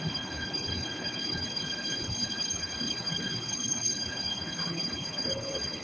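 Athens Metro train running alongside an underground platform: a low rumble with a steady high, several-toned whine over it.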